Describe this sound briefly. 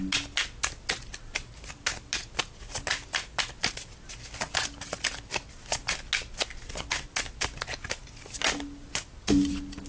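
A tarot deck being shuffled by hand: a long run of quick, irregular card flicks and riffles.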